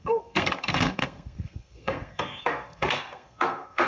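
A small hammer knocking against wood: a series of about eight sharp, irregular strikes, some close together.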